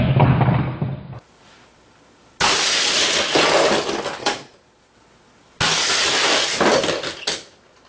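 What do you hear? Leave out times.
Hot Wheels die-cast cars clattering down a folding plastic Race Crate track in repeated launches.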